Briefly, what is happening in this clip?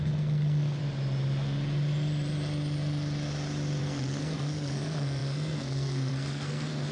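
John Deere 8410 Pro Farm pulling tractor's diesel engine running at full power under load while it drags the weight-transfer sled. The engine holds a steady pitch with a few brief dips.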